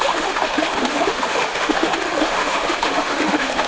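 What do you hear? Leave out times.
Small spring creek babbling steadily as it riffles over rocks.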